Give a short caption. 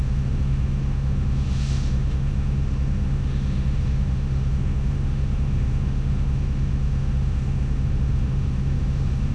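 Tadano all-terrain crane's diesel engine running steadily, heard from inside the operator's cab as an even low drone.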